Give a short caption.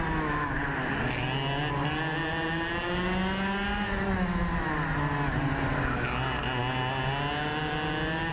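Onboard sound of a two-stroke racing kart engine at racing speed, its pitch climbing along the straights and dropping as it slows for corners, several times over.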